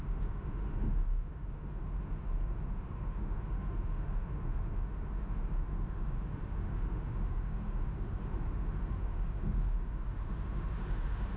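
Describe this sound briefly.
Steady low rumble of road and engine noise inside a moving Seat Arona with the 1.5 TSI four-cylinder petrol engine, at an even pace.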